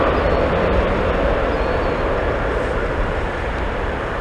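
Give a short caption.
Boeing 777F freighter's twin GE90 turbofan engines at takeoff power during the takeoff roll.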